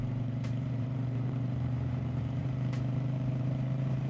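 Indian Scout Bobber's V-twin engine running at a steady cruising throttle, a constant note that neither rises nor falls.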